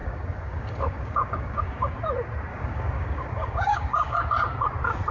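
Bald eagle calling: a series of short notes, spaced out at first, then a faster, louder string of notes about three and a half seconds in.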